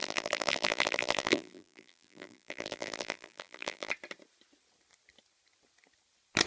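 A large hollow plastic toy egg being gripped and turned in the hands: two bouts of rapid, rasping creaks from plastic rubbing against fingers and against its own seam. Near the end comes a short, sharp pop as the egg's two halves are pulled apart.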